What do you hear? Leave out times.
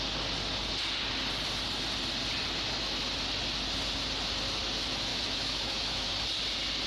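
Hanger-type shot blasting machine running: a loud, steady hiss of abrasive blasting with a low hum underneath.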